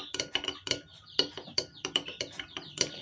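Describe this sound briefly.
A metal spoon stirring water in a glass jar, tapping and clinking against the glass in light, irregular clicks. Faint chick peeping sounds behind it.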